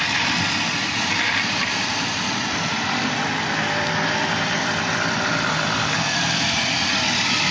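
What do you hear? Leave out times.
Small moped scooter engine running as it rides around.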